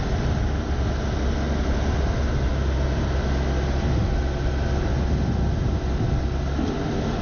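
Boat travel lift's engine running steadily while it holds the hull in its slings, a low, even drone.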